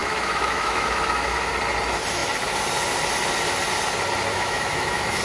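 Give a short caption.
Electric tool-post grinder on a lathe running with a steady whine while its wheel grinds a heat-treated steel splined shaft down to finished size.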